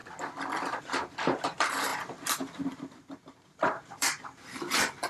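Cardboard box and its packaging scraping and rustling as a tightly fitting inner tray is worked out of it, with irregular sharp scrapes and knocks.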